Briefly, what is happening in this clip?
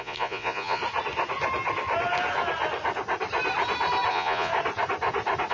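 Bhotiya dog with a bloodied muzzle panting quickly and steadily.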